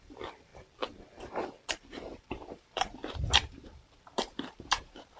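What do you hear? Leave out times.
Close-up chewing and crunching of a lettuce-leaf wrap of crepe and fresh herbs: a steady run of irregular crisp crunches and mouth clicks.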